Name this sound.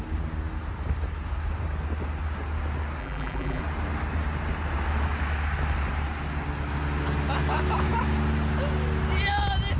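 car engine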